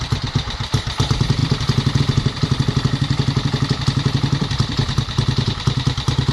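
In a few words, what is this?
motorcycle engine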